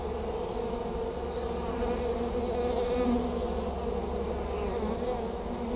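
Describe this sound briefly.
Honey bees buzzing in a steady, dense hum at a hive entrance, many bees fanning and flying in and out as a newly hived swarm settles into its box.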